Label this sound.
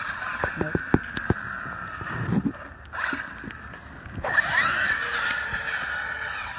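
RC car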